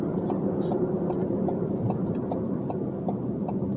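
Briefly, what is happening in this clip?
Dump truck's engine running with road noise.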